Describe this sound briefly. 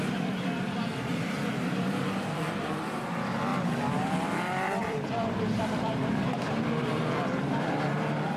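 Several banger racing cars' engines running and revving together, their pitch rising and falling.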